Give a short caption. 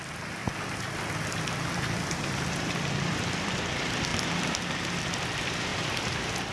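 Steady rain falling on a wet street.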